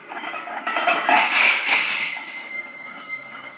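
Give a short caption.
Loaded barbell and steel plates clanking and rattling in a power rack, most likely as the bar is set back on the hooks after the squat, with a thin ring lingering after.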